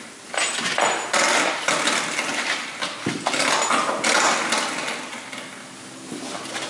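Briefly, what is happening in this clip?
A metal door spring batted and twanged by an Airedale puppy: irregular metallic rattles and clicks, some ringing briefly.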